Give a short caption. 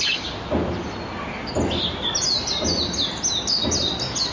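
Caged budgerigars chattering.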